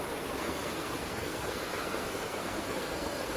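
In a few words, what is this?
stream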